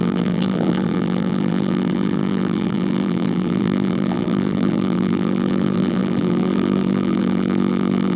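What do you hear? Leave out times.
Small petrol mini tiller (walk-behind cultivator) engine running steadily with a constant hum while its rotating tines dig through the soil of a dirt path.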